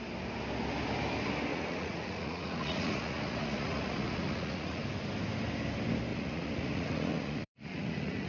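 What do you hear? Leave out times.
Large intercity coach's engine running as it pulls past at low speed.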